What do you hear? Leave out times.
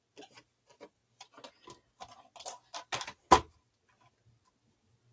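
Paper and craft tools being handled on a cutting mat: scattered light clicks and taps.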